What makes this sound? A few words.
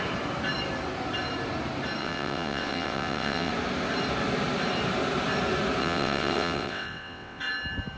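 train bell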